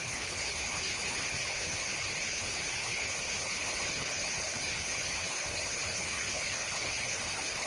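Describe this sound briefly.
Small rock-garden waterfall.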